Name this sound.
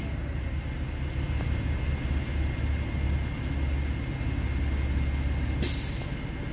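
diesel engine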